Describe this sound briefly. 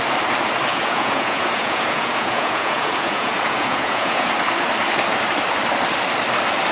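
Water pouring steadily from an inlet pipe into a concrete trout pond, a constant rushing splash.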